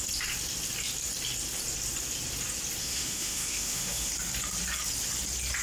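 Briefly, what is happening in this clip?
Oil in a frying pan sizzling steadily as a crumb-coated chicken fillet shallow-fries.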